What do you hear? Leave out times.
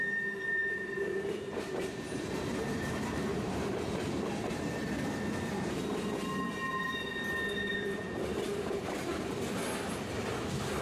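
Freight train of open-top coal cars rolling past, with a steady heavy rumble and clatter of wheels on the rails.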